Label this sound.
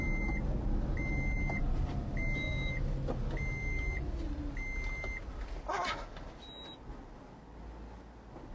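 car chime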